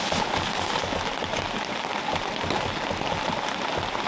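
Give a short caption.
Rain falling on a tarp overhead: a steady hiss with many sharp drop hits scattered through it.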